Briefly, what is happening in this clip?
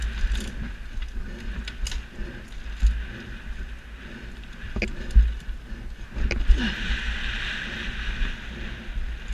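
2013 Giant Reign 2 mountain bike descending a dirt trail at speed.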